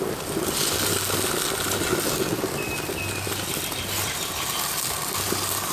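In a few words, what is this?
sizzling meat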